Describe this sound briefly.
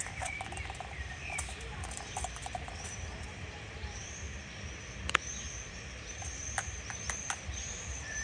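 A crow pecking and tapping at a plastic ping-pong ball on cobblestones.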